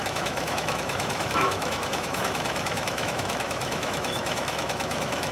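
Sewing machine running with a rapid, steady mechanical clatter, with a short squeak a little under one and a half seconds in.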